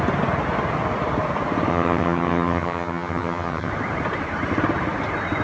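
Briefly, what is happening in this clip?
Steady engine rumble and road noise from a vehicle moving slowly in traffic.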